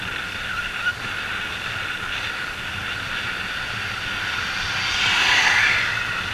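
Steady wind and road rumble from a camera riding along a paved road, rising and falling as an oncoming vehicle passes about five and a half seconds in.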